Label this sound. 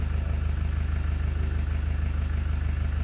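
vehicle engine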